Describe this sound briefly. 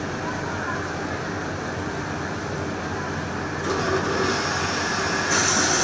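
Automatic duck-down filling machine running with a steady blower noise.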